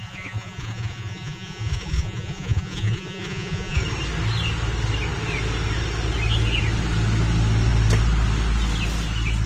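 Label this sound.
birds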